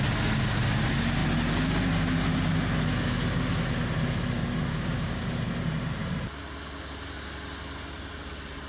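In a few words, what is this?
dump truck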